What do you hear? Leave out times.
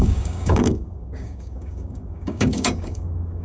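Clunks and sharp clicks of an RV's rear engine compartment door being handled and latched.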